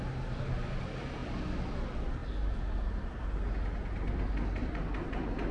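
Steady low rumble of vehicle traffic with outdoor background noise, and a run of light clicks near the end.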